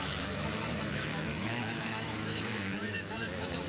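Motocross bike engines revving and changing pitch as the bikes race along a dirt track, with an indistinct voice mixed in.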